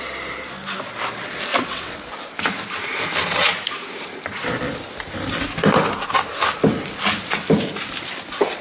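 A hard PVC foam wing rib being worked by hand in its template. It starts quiet, then from about two and a half seconds in come scraping rubs and a run of knocks and taps, the loudest a sharp knock about five and a half seconds in.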